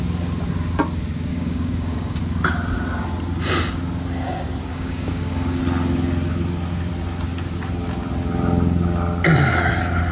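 A few metal clicks and a loud knock, the loudest about nine and a half seconds in, as a 12 mm wrench is worked on the generator's stubborn oil drain plug. A steady low hum from an unseen machine runs underneath.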